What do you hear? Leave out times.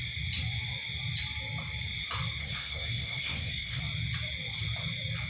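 Steady high-pitched chorus of night insects, with a low hum beneath and a few faint clicks.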